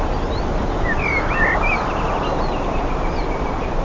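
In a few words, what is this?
wind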